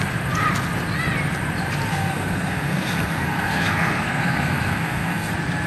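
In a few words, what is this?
rooster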